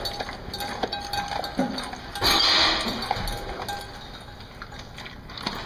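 Dog eating from a stainless steel bowl, with light metallic clinks against the bowl and a faint ringing. One louder, rough burst of noise comes about two and a half seconds in.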